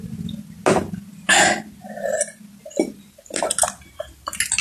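A person drinking water from a glass close to the microphone: a handful of separate sips, gulps and swallows.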